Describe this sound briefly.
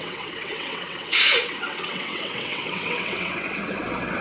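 Labrie Top Select side-loading recycling truck at work.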